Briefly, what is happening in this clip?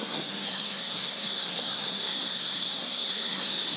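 Steady high-pitched drone of a forest insect chorus.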